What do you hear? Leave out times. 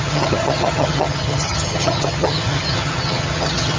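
Young roosters clucking: faint, short clucks scattered throughout.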